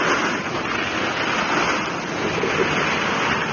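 A mesh sack of plastic ball-pit balls being emptied into a ball pit: a dense, continuous clatter of balls tumbling out onto one another.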